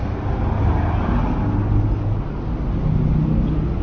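Steady street ambience dominated by a low drone of nearby road traffic and idling engines, with no sudden events.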